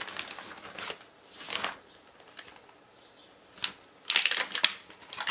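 Thin plastic packaging bag crinkling and rustling in irregular bursts as it is opened and a cap is pulled out and handled, loudest about four and a half and five and a half seconds in.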